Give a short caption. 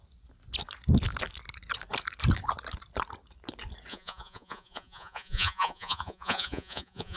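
Close-miked chewing of soft, chewy egg-shaped gummy jelly.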